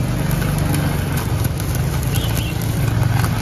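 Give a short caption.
Stick-welding arc from a Classic ZX7-200CL inverter welder burning a 3.2 mm electrode on steel: a steady, continuous crackle and sizzle of an arc held at a stable length.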